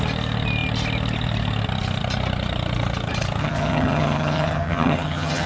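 A cow moos once, a long call that rises and then falls, about three seconds in, over a steady engine hum.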